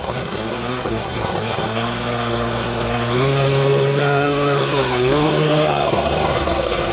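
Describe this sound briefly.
Two-stroke Yamaha moped engine running under way.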